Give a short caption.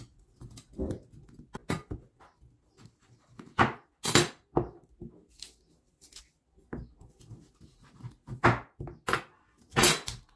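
Kitchen knife cutting apart sliced lamb trotters on a wooden cutting board: irregular sharp knocks of the blade against the board, about a dozen of them spread unevenly, as the slices are cut through and separated.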